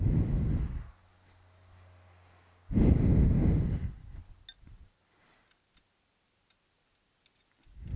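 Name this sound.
microphone rumble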